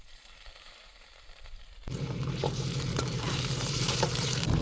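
Sliced potatoes and wild onions frying in an oiled skillet on a canister camp stove: a steady sizzle that grows fuller about two seconds in, with a spatula scraping and stirring the pan. Near the end a vehicle's engine hum grows louder.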